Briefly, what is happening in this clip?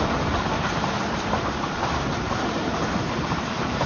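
Moving passenger train heard from a coach window.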